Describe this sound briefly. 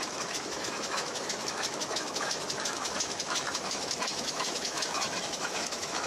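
Steam traction engine on the move: a steady hiss of steam with a rapid metallic clatter from its running gear.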